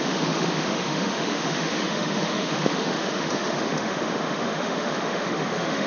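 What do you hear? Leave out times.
Steady rush of river water running over a rocky riffle.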